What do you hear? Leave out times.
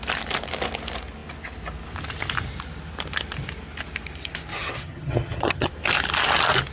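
Plastic bags holding pork belly in cure being squeezed and worked by hand, working the cure into the meat.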